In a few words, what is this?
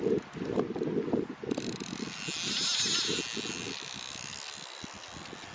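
fishing reel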